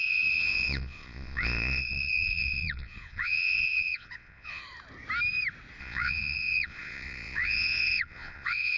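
A girl screaming over and over on a SlingShot reverse-bungee ride: about seven long, high-pitched screams, each held for roughly a second with short breaths between.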